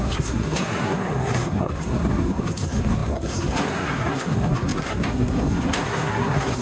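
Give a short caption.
Mark VI patrol boat running at speed: a steady rush of engine, water and wind noise, with a few scattered knocks.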